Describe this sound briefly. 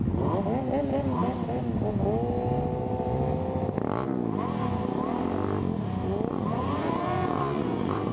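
Several racing motorcycle engines, including the onboard Honda CBR600RR's inline-four, running and revving together on the grid, with many overlapping pitches rising and falling as throttles are blipped.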